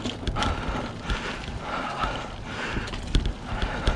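GT Aggressor Pro hardtail mountain bike ridden slowly over a rough dirt trail, giving irregular knocks and rattles from the bike and its tyres.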